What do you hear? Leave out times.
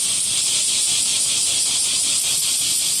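Cicadas chorusing.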